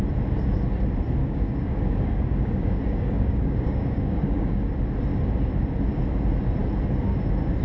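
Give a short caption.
Steady cabin noise of an Airbus A319 airliner on its landing approach: the jet engine and rushing airflow heard from a window seat beside the engine, a deep, even rush.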